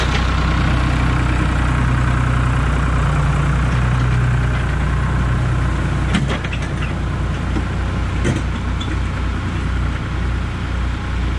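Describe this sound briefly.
Diesel tractor engines running steadily: a Farmtrac 60 with a front blade working close by, and a Kubota M6060 pushing a loader bucket full of dirt.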